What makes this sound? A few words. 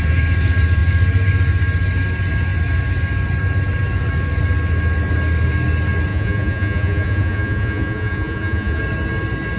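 passenger train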